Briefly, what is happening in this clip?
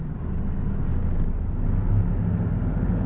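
City bus engine and road noise heard from inside the passenger cabin.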